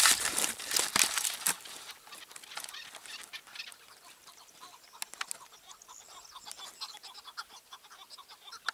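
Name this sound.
partridge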